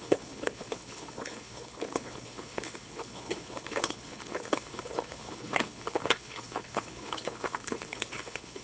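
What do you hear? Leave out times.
Close-miked chewing and biting of a soft dorayaki: a string of small mouth clicks throughout, with a few louder bites.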